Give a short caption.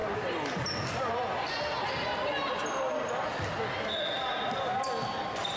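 Indoor basketball game: a ball bouncing on the hardwood court and a few short high squeaks typical of sneakers on a gym floor, under a steady hubbub of voices from players and spectators, echoing in the large hall.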